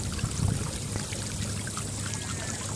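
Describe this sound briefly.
Water rushing and trickling along the hull of a motorised kayak under way, over a steady low hum from its stern-mounted motor.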